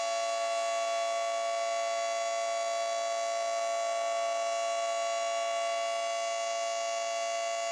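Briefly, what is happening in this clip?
Federal Signal 2T22 two-tone electromechanical warning siren sounding a steady alert during a test: a loud, held two-note chord that keeps the same pitch without rising or falling.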